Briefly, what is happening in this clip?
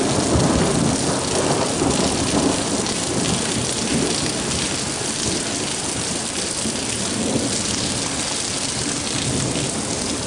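Thunderstorm: steady rain hissing, with rolls of thunder.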